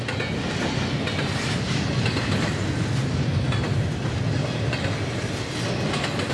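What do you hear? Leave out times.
Double-stack intermodal container train rolling past close by: a steady rumble of steel wheels on the rails with a constant patter of clicks as the well cars' wheel trucks pass.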